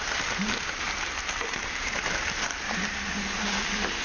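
Marinated lamb sizzling on a hot grill, with a steady hiss and scattered popping crackles of fat.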